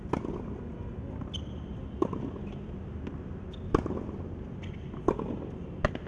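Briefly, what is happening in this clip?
Tennis ball being struck by rackets and bouncing on a hard court during a rally.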